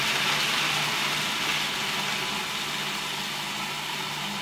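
Countertop food processor motor running steadily, grinding walnuts into a fine powder: a loud whirring hiss over a low motor hum, getting gradually a little quieter as the nuts break down.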